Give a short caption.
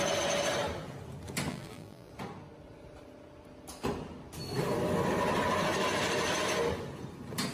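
Semi-automatic paper tube cutting machine slicing long paper tubes into short lengths with its row of circular blades.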